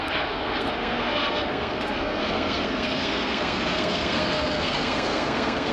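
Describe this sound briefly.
Jet engines of Boeing 777-200F freighters landing.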